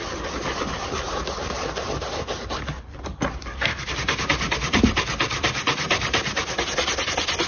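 A damp cloth rubbing over an embossed chair-seat panel, then, after a short pause, a small wet stiff-bristled brush scrubbing the relief in fast, short strokes. The scrubbing clears water-based wood filler out of the pattern while it is still soft and setting up.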